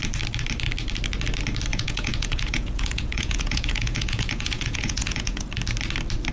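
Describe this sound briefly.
Fast, continuous typing on a Ginkgo65 Pro custom mechanical keyboard with lubed Dang Keebs Cookies + Cream tactile switches, PBT keycaps and silicone-poron gaskets, broken by a few short pauses. It sounds a little muted because there is little room under the PCB for the sound to build up.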